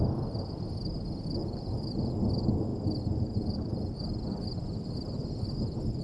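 Wind noise on the microphone, with a steady chorus of insects trilling high above it.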